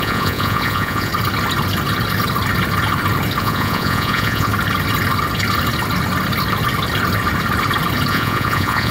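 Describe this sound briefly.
Small brook trickling and splashing steadily over a shallow bed.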